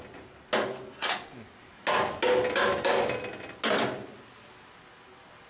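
Screwdriver striking and jabbing the rusted steel walls of an antique gas furnace's heat exchanger: about seven sharp metallic clanks, each ringing briefly, stopping about three and a half seconds in. The blows test whether the rust-weakened metal will punch through.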